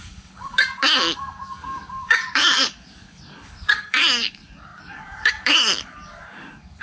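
A man imitating an animal call with his voice, hand held to his mouth: a sharp click followed by a longer call that falls in pitch, repeated five times about every one and a half seconds.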